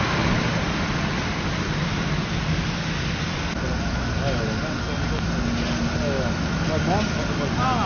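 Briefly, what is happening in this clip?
City buses in traffic on a wet road: a steady low engine hum.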